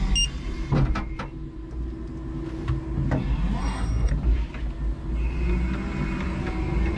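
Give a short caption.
Electric warehouse truck running, heard from the operator's cab.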